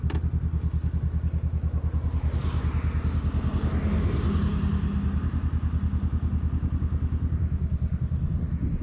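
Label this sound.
motorcycle engine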